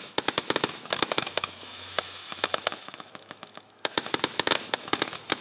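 Fireworks display: quick volleys of sharp crackling pops, coming in three dense clusters with short lulls between them.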